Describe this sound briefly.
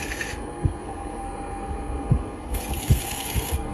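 Wood lathe running steadily with an ash table-leg blank spinning, broken by repeated short scratching hisses as a pencil is touched to the turning wood to mark its high and low spots.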